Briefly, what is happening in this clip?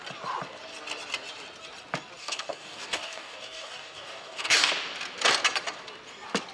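Foosball play on a Bonzini table: sharp clacks of the ball striking the players and the table walls, and the rods knocking.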